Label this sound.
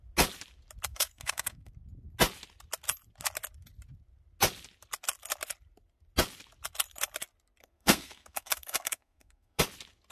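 rifle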